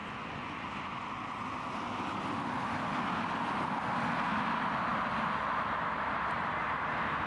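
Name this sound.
jet airliner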